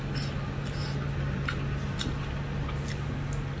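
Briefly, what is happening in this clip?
Fingers squishing and mixing curried rice on a stainless steel plate, with scattered light clicks as fingers and nails touch the metal, and chewing in between. A steady low hum runs underneath.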